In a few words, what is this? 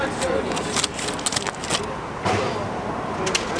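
aluminium foil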